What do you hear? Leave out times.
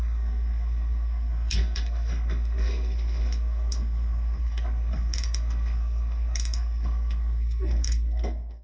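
Socket wrench clicking and clinking on the cylinder-head nuts of a Ski-Doo 800R two-stroke twin as they are snugged down.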